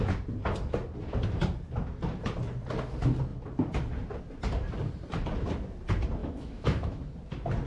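Footsteps climbing a wooden staircase: a steady run of knocking footfalls, about two to three a second.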